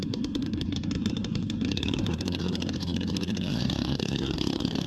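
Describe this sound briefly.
GP-76 two-stroke gas engine of a large radio-controlled RV-8 model plane running steadily at low throttle on the ground.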